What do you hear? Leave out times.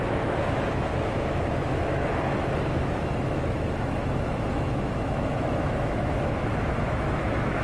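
BNSF freight train rumbling steadily, a low, even diesel-and-rail drone that holds at the same level throughout.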